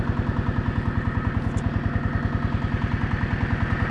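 Scout T-12 mini-tractor's engine running steadily, with an even, rapid beat of about ten pulses a second.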